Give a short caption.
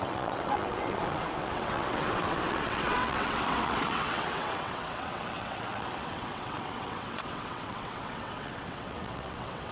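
Street traffic.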